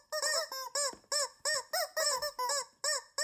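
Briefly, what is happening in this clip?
Rubber chicken squeaks played fast and rhythmically as a tune: a steady pulse of repeated squeaks with higher squeaks moving in pitch above it.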